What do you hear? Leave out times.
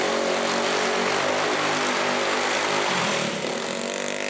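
Racing lawn tractor's engine running hard at high revs, a fast-sounding open-class mower.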